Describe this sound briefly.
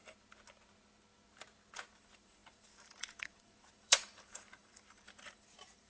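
Scattered clicks, knocks and rattles of plastic and thin sheet metal as a GM Delco car radio's plastic faceplate is worked off its metal chassis.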